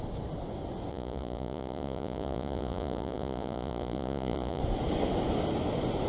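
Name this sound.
ocean waves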